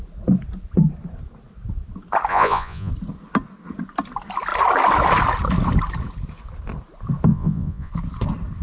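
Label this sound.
stream water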